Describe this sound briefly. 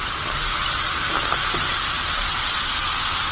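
Cola poured from a glass bottle over ice in a plastic cup, the carbonated soda fizzing with a steady hiss that grows a little louder as the cup fills.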